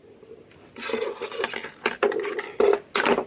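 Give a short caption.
Lip balm packaging being handled and opened: two stretches of crinkling and tearing with sharp clicks between them.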